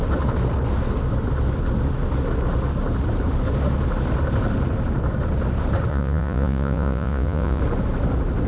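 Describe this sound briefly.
Engineless gravity race car coasting fast downhill: a steady, loud rush of wind on the onboard microphone mixed with the rumble of its small tyres on asphalt.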